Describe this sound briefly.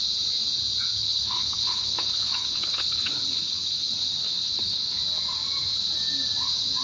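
Steady, high-pitched chorus of insects: one unbroken shrill drone that keeps an even level.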